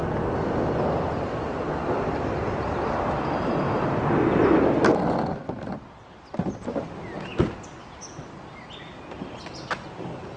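A steady rushing noise that stops about five and a half seconds in, followed by several knocks and one sharper clunk from the canoe and its PVC wheeled cart bumping against the car's roof as the canoe is pushed up onto it.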